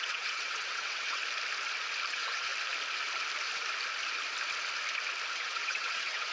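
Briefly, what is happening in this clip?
River rapids rushing steadily.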